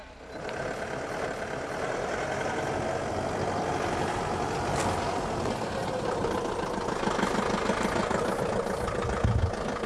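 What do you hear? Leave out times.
Livestock bleating now and then.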